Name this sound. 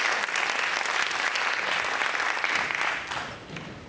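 applause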